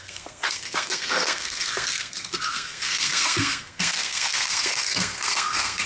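Metallic foil gift wrap being torn and pulled off a box by hand, crinkling and crackling in irregular rustles.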